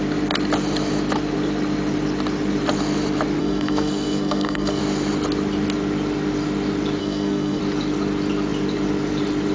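Aquarium pump humming steadily under a faint wash of bubbling water. A sharp click comes about half a second in, then a scatter of small ticks and drips over the next few seconds.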